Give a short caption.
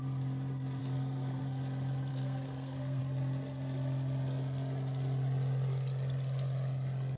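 A motor vehicle engine running steadily at idle: a loud, even, deep hum that stays at one pitch throughout.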